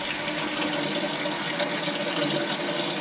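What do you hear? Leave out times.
Sink faucet running a steady stream of water into a stainless steel milking-machine bucket, filling it for a detergent soak.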